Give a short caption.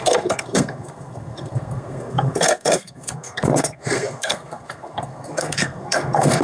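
Irregular small metallic clicks and clinks of a hand tool and metal parts as the clevis pin and cotter pin are fitted where the clutch master cylinder push rod joins the pedal.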